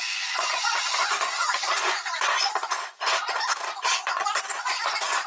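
Rapid, irregular metallic clinking and clattering as a cordless drill bores holes in steel flat strap, with a brief lull about two and a half seconds in.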